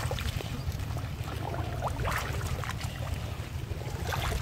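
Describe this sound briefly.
Legs wading through shallow water choked with water hyacinth: a few irregular sloshing, rustling steps over a steady low rumble.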